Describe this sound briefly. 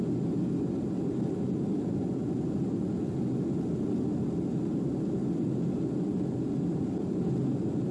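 Jet airliner cabin noise in flight: the engines and rushing airflow heard from inside the cabin as a loud, steady, low rumble.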